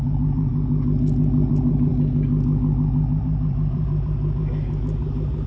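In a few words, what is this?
car engine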